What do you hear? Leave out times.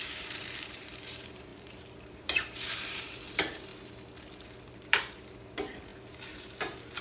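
Metal spoon stirring shrimp in a thin red chile sauce in a hot stainless steel skillet.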